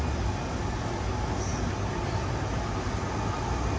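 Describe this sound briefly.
Steady low rumble of vehicle traffic in a city centre, with a constant mid-pitched hum and a few faint, brief high squeaks.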